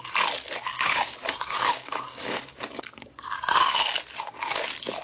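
Close-miked crunching as crispy-skinned fried food is bitten and chewed, in a quick run of sharp crunches. There is a brief lull about halfway through, then louder crunching again.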